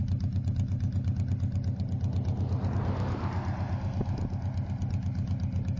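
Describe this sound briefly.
A motorcycle's V-twin engine idling steadily, with an even low beat, plausibly the 2000 Honda Shadow Spirit 1100 parked on the shoulder.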